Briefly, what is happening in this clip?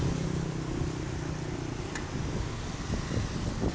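Steady street traffic.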